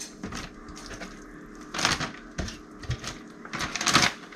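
Zip-top plastic bag of fish fry mix crinkling and rustling in the hands as pieces of raw fish fillet are dropped into it, with a few soft knocks. The crinkling comes in irregular bursts, loudest about four seconds in.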